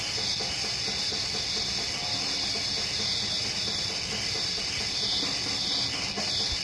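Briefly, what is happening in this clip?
Lo-fi cassette rehearsal recording of black/death metal: distorted guitars and drums blurred into a dense, hiss-like wall of noise at a steady loudness.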